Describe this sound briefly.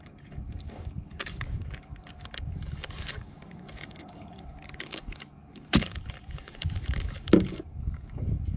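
Handling noise while a smallmouth bass is weighed in a landing net: scattered clicks, rustles and knocks over a low rumble.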